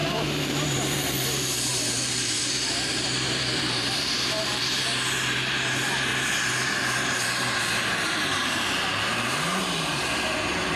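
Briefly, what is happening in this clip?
Diesel engine of an Allis-Chalmers pulling tractor running flat out under load as it drags the weight-transfer sled, a loud steady drone.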